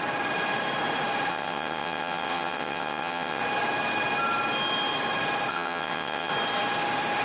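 Shinkansen train standing at a station platform: a loud, steady hiss and hum with a held tone, and two short high beeps around the middle.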